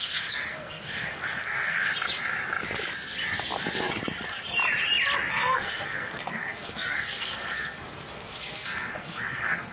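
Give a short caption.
Budgerigars chattering and warbling: a continuous stream of short chirps and clicks, with a few sharper, louder calls.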